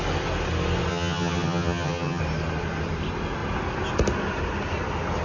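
Steady background noise with a low, even hum, and a single sharp click about four seconds in.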